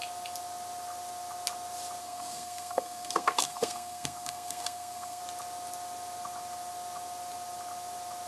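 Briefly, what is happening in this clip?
Hands handling a doll's clothing on a bed.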